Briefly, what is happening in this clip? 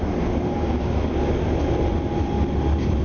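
Lima Metro Line 1 electric train running at speed, heard from inside the car by the gangway.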